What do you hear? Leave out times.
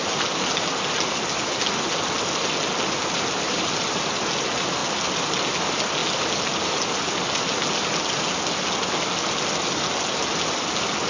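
Steady, unbroken rain: an even hiss of falling drops with fine patter, weighted toward the high end.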